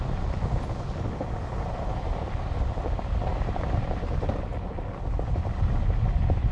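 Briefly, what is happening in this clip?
Wind rushing over the microphone of an electric bike riding at speed, a steady low rumble.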